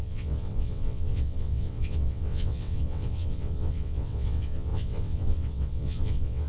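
Fire crackling: irregular small pops and snaps over a steady low background rumble.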